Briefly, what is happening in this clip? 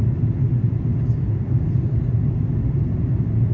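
Airbus A340-300 cabin noise in flight on approach: a steady low drone of airflow and the four CFM56 engines, with a few faint ticks.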